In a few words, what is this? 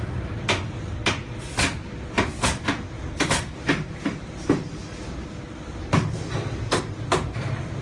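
hammer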